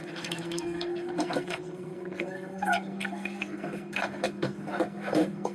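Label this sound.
spoon stirring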